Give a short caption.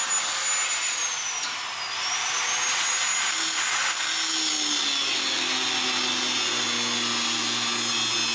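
Angle grinder with a thin cut-off disc starting up and cutting into the sheet steel of a car's strut tower.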